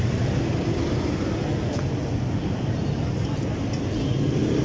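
Steady street traffic noise, a continuous low rumble of passing vehicles on a busy road.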